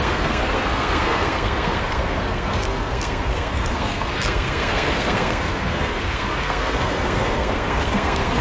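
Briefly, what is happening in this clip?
Small waves washing over shoreline rocks, with wind buffeting the microphone as a steady low rumble.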